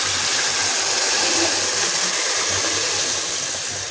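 Spiced tamarind water poured into a hot pan of frying brinjals, hitting the hot oil with a steady hissing sizzle that eases off slightly near the end.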